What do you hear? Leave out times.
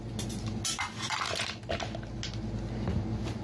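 Clear plastic food tubs being handled and opened, giving scattered clicks, taps and crinkles.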